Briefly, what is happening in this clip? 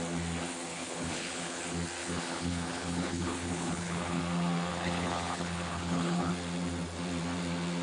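Pressure washer running steadily: its pump motor hums under the hiss of the high-pressure water jet spraying a car's alloy wheel and tyre.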